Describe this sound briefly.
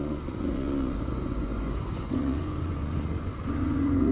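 Enduro dirt bike's engine, heard close from the rider's helmet, revving up and easing off again and again with the throttle while riding singletrack.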